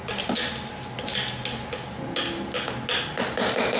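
Ice cubes clinking and knocking into a glass blender jar as they are put in a few at a time, coming faster, several a second, near the end.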